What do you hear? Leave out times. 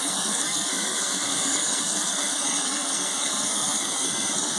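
Small jet engine on a test rig running with a steady high-pitched whine over a rushing noise.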